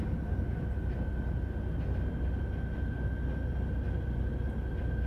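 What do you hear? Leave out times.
Boat engine running steadily with a deep rumble and a high whine.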